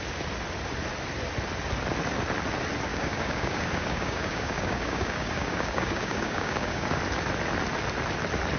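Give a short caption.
Torrential downpour: heavy rain pelting steadily onto the ground and surroundings.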